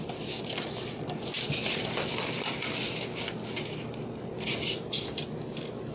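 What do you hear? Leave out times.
A sheet of printer paper being folded and creased by hand.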